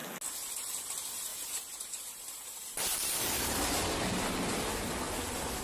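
Steady rain, then about three seconds in a sudden loud crack of lightning striking a nearby pine tree, running straight on into loud rumbling thunder.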